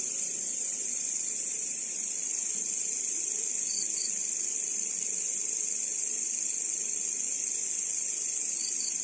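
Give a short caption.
Grasshoppers singing: a continuous high-pitched buzzing trill.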